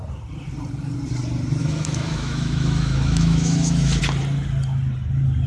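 A motor vehicle's engine passing by, growing louder to a peak a little past the middle and then fading. A couple of light clicks sound over it.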